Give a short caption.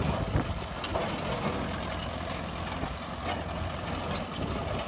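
Caterpillar crawler loader's engine running as the machine moves on its tracks.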